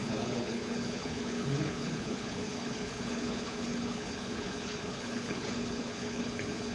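Steady mechanical hum with a hiss, holding one low tone throughout.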